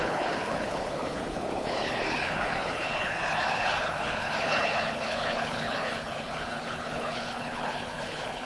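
Radio-controlled model Embraer EMB 312 Tucano turboprop aircraft flying overhead, the turbine engines and propellers giving a steady whine that slowly gets a little quieter.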